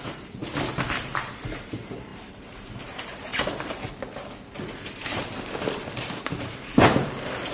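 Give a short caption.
Black plastic wrapping and packing tape being torn and crinkled by hand as a parcel is unwrapped: irregular rustles, rips and knocks.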